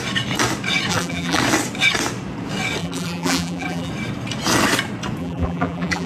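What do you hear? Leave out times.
Close-up eating sounds: slurping and chewing of braised intestines and noodles, with chopsticks clicking and scraping on the tray.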